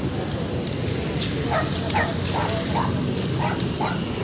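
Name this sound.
dog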